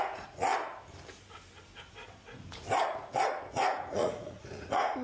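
Small dog barking in play with short, sharp barks: two barks, a pause of about two seconds, then four more in quick succession. Near the end comes a held, steady tone.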